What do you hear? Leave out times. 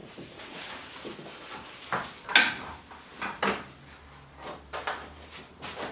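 A fabric wagon canopy being handled and fitted onto its metal frame poles.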